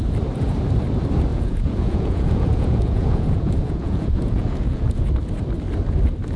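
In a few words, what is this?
running footsteps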